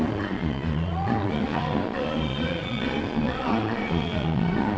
LEVIT Institute, Tripoli, Libanon - Rafik Hariri Day
Recorded with a PCM D-100 - celebrations of Rafik Hariri
Tripoli, Lebanon, 14 February 2018